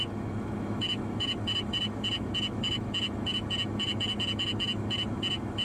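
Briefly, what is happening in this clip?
Valentine One radar detector sounding its Ka-band alert.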